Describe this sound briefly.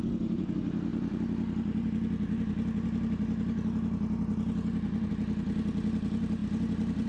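Road traffic heard from a riding motorcycle: first wind and road noise.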